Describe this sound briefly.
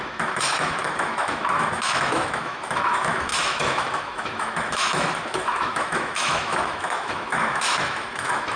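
Table tennis balls clicking on the table and off a racket in a continuous drill against a ball-feeding robot.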